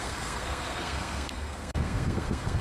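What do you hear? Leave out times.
Outdoor ambience of wind on the microphone over distant road traffic.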